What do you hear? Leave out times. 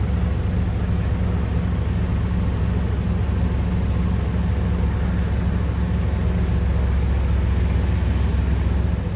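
Stationary Alstom Citadis X05 light rail vehicle humming steadily as its onboard equipment runs while it stands at the platform.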